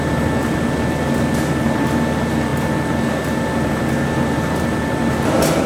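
Carton folder-gluer running, feeding and folding printed carton blanks: a steady mechanical whir with several high whining tones and faint ticking about twice a second. It swells briefly a little before the end, and one of the whines stops shortly before that.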